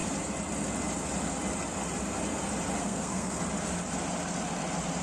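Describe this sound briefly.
Kubota AR90 combine harvester running steadily while cutting rice, its engine and its cutting and threshing machinery making a dense, even noise.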